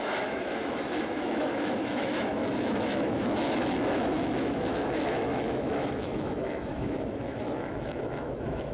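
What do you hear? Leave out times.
F-16 fighter jet flying a display pass.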